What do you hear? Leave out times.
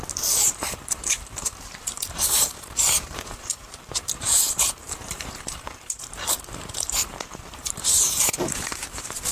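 Biting and chewing of roast chicken close to the microphone: meat pulled off the bone with the teeth and chewed, in irregular short bursts.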